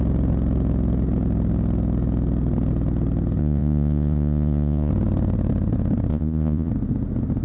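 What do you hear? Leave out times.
Triumph Scrambler 1200 XC's 1200 cc parallel-twin engine running under way.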